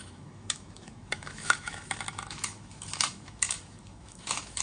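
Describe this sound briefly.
Hard plastic toys clicking and clattering on a tiled floor as a baby macaque handles and knocks them about.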